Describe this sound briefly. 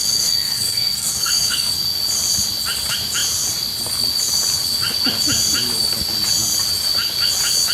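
Nocturnal tropical rainforest insect chorus: one continuous high, steady trill.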